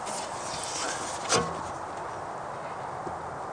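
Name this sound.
storage box lid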